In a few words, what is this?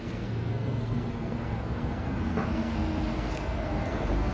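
vehicle engine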